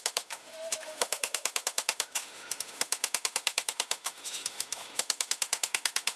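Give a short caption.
Dead blow hammer striking the edge of a sheet-metal floor-pan patch laid over a concrete edge, bending a 90-degree lip into it without a brake.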